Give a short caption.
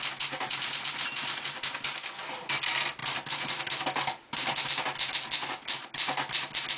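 1968 Commodore 2200 portable manual typewriter being typed on briskly: a rapid, uneven run of sharp key and typebar strikes on the paper.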